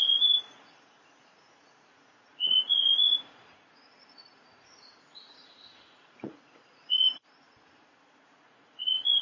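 Large niltava singing: short phrases of three or four clear whistled notes stepping up in pitch, given every few seconds, with a lone single note between the second and third phrases.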